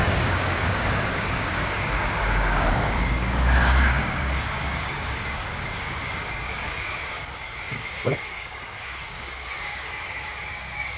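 Heavy dump truck's diesel engine rumbling as it moves, loudest about three and a half seconds in and then fading away, with a faint steady high whine throughout.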